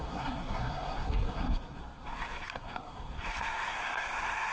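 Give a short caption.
Low rumble of travel over a wet, potholed lane, picked up by a mounted camera, with frequent sharp rattling clicks and knocks from the bumps.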